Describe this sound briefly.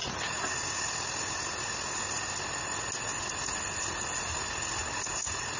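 LPG gas torch flame hissing steadily on an aluminum casting.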